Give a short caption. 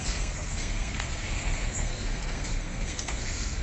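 Freezing rain in an ice storm, with scattered small ticks and patter over a steady low rumble.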